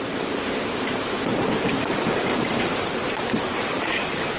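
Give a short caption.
Soft rustling and a few short clicks as a cat shifts and sits up on a fleece blanket, over a steady low hiss.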